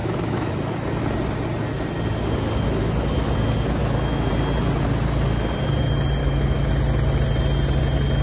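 Steady low drone of a helicopter's rotor and engine, dropping away near the end.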